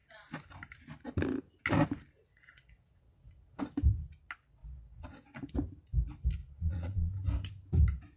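Handling noise from plastic kids' headphones and their cord being untangled by hand: irregular clicks, rustles and dull knocks, busiest in the second half.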